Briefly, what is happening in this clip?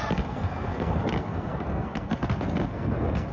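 Fireworks display: aerial shells bursting over a continuous low rumble.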